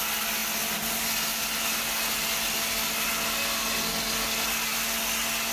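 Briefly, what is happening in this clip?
Motor-driven cue-shaping lathe running, its cutter shaving a spinning wooden cue blank: a steady hum under a continuous rasp of wood being cut.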